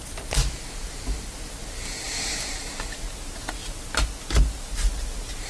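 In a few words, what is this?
card pack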